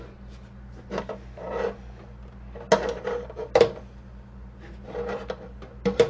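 Handling noise as coax cables and their connectors and a small radio transceiver are moved about on an amplifier case: about half a dozen short knocks and clicks scattered through, with cable rubbing and scraping in between.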